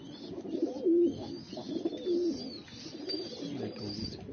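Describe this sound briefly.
Domestic pigeons cooing over and over, with faint high peeping above the coos from young pigeons begging for grain.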